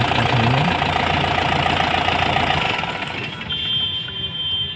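Mahindra Bolero's diesel engine idling with a steady, even clatter, then cutting out about three seconds in.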